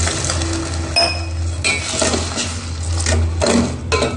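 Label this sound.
ladle stirring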